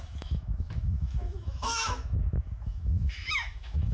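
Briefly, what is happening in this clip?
Toddlers laughing, squealing and babbling in short bursts during a game of peekaboo.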